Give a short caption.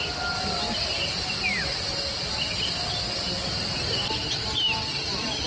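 Outdoor morning ambience.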